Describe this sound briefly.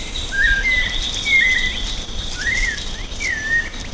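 Forest ambience.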